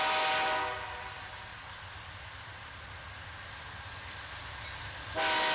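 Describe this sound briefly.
Horn of a BNSF GE Dash 9-44CW diesel locomotive sounding a chord in a series of long blasts.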